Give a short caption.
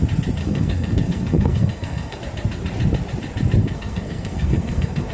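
Street traffic: a vehicle engine running nearby, a steady low rumble.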